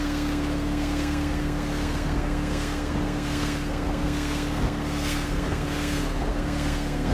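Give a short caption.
Small motorboat under way: a steady engine drone, with water rushing and slapping along the hull and wind buffeting the microphone.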